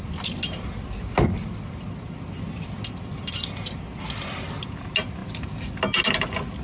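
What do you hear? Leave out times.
Wrench clinking and clicking on a car's stabilizer link nut and the metal around it as the nut is tightened. The sound comes in scattered bursts of metallic taps.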